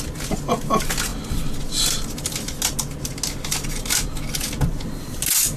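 Light irregular clicks and taps of a plastic one-touch card holder being handled, with a louder sharp click near the end.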